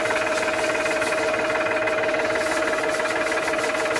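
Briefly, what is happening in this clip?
Massey Ferguson tractor's diesel engine running steadily while driving, heard from inside the cab: an even drone with a constant whine, and light clicks and rattles throughout.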